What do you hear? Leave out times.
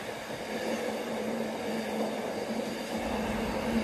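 Long, heavy freight train passing, its wagons rolling by on the rails in a steady, continuous rumble.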